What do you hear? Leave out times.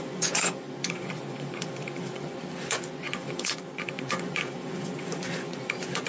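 Metal hand tools clicking, tapping and scraping against the aluminium transmission gear case of a Daelim Forte 125 scooter as a screwdriver and a long bar are worked at it. The sounds are scattered sharp clicks, with a dense burst of rattling and scraping just past the two-thirds mark, the loudest part.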